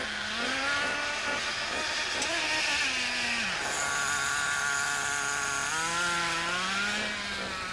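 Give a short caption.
Small two-stroke nitro glow engine of an RC buggy.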